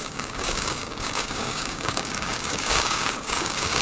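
Plastic shipping mailer bag crinkling and rustling as it is pulled and torn open by hand, louder in a couple of spots.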